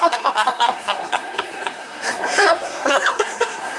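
People laughing: a run of quick, repeated chuckles, with some talk mixed in.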